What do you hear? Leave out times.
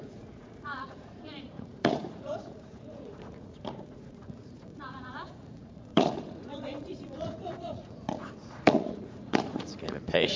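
Padel rally.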